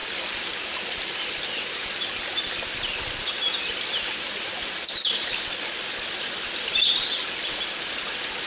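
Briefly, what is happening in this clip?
Outdoor nature recording: a steady hiss of running water with wild birds calling in short high chirps.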